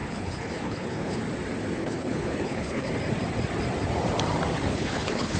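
Steady outdoor background noise with some wind on the microphone, and a faint, high-pitched chirp repeating evenly about four times a second. A single light click comes about four seconds in.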